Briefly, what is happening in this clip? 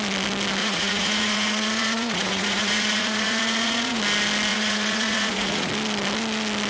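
A 125cc Maxter two-stroke shifter kart engine running hard at high revs, heard from onboard. Its pitch climbs in each gear and jumps sharply up or down at each gear change, again and again through the lap.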